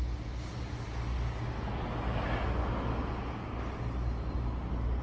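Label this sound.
traffic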